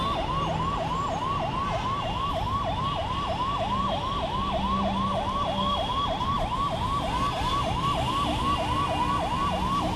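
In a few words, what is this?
ambulance siren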